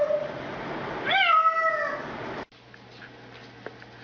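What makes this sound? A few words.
cat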